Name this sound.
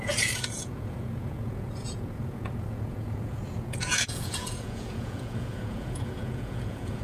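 ladle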